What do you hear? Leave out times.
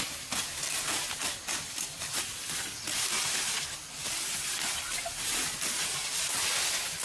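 Machete hacking through grass and ferns while the plants are torn out by hand.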